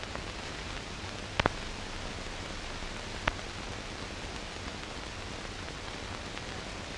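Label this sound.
film noise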